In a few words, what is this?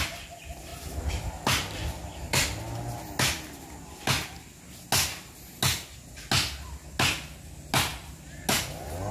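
chopping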